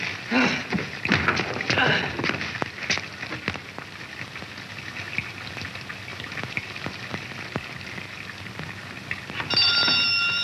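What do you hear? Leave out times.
Electric doorbell ringing.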